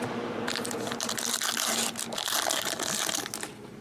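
Foil-plastic wrapper of a hockey card pack crinkling and crackling as it is handled and torn open, a dense crackle from about a second in until near the end.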